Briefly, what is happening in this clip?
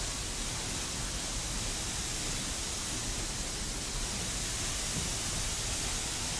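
Waterfall plunging onto rocks, heard from right beside the falling water: a loud, steady, even rush.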